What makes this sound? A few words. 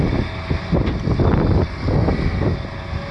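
combine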